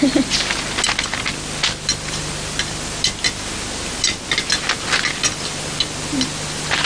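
Cutlery clinking against plates and glass dessert bowls: irregular light taps and clicks from people eating.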